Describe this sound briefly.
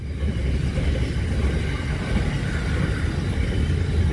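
Aurizon container freight train passing.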